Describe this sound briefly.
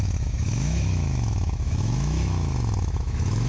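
Cruiser motorcycle engine revved over and over.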